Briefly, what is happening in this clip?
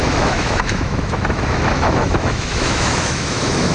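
Whitewater rapids rushing and splashing around a kayak on a steep creek, with water washing over the boat and camera, and wind buffeting the microphone. A loud, steady roar.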